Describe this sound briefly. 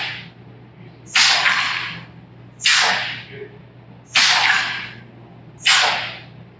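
Pneumatic poker chip dispenser cycling.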